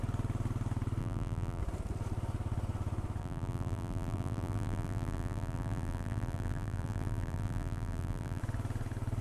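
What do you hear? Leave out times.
Royal Enfield Bullet 500 EFI's single-cylinder engine running under the rider, heard from the bike.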